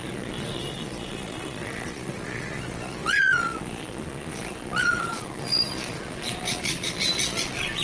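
Young kitten meowing twice: a loud, high meow that falls in pitch about three seconds in, and a softer one about two seconds later. From about two-thirds of the way through, birds chirp quickly in the background, about five chirps a second.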